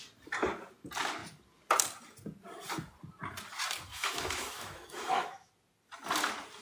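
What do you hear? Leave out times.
A giant panda wrestling with a ring toy hung on a tree, making irregular knocks, scrapes and rustles against the wood.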